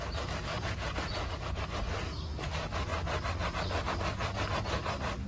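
Long-bristled wheel brush scrubbing back and forth inside the spokes and barrel of a soapy alloy wheel: a fast, even rasp of bristles on wet metal, several strokes a second, pausing briefly near the start and about two and a half seconds in.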